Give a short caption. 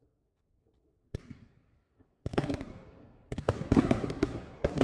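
A consumer fireworks cake firing.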